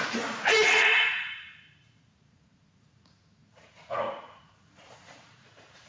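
A loud martial-arts shout (kihap) with the strike and kick of a Tae Kwon Do self-defense technique, lasting about a second and fading. A shorter, quieter vocal sound follows about three seconds later.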